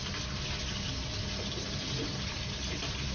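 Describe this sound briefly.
Bacon frying in olive oil in a pan, a steady sizzle.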